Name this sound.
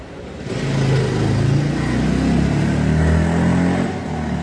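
vehicle engine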